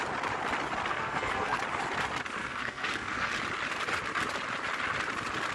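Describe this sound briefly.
Express train running at speed: a steady loud rush of wheels on rail and passing air.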